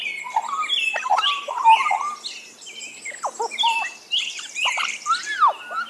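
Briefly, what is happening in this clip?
Australian magpie singing: a long, nearly unbroken warbling run of quick notes that slide up and down in pitch.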